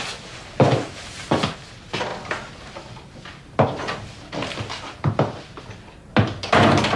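Footsteps on a wooden floor, roughly one a second, walking away, then a louder knock near the end as a door is pushed shut.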